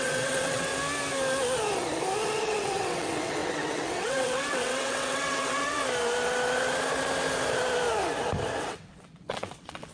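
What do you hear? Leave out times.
Greenworks Commercial GS180 cordless electric chainsaw cutting into a large tree trunk, its steady whine dipping in pitch each time the chain bites.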